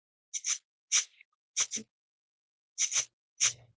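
A person sniffing: about eight short, quick sniffs in irregular groups, several in quick pairs, with silence between.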